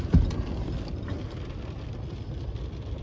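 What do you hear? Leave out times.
Steady low rumble of a car, heard from a storm chaser's vehicle.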